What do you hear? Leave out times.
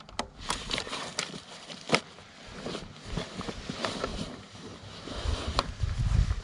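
Hands rummaging in a soft fabric motorcycle bag: rustling with scattered sharp clicks.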